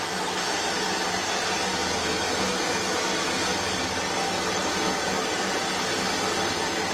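Handheld gas torch burning with a steady hiss as its flame heats a copper pipe joint for soldering.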